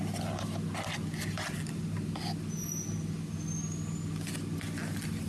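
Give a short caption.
A cardboard Zippo lighter box being handled and opened.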